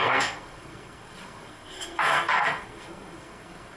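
A tray lined with baking paper being handled: two short clattering, rustling knocks, about two seconds apart.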